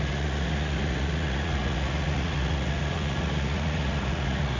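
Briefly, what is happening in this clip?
Light aircraft's piston engine and propeller droning steadily at constant power, heard from the cockpit.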